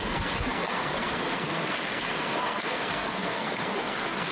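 Shallow river water running and splashing steadily as people wade and scoop water with their hands to wash.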